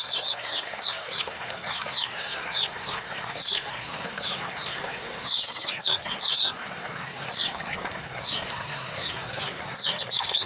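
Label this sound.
white-eye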